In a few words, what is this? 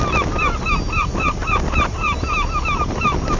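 gull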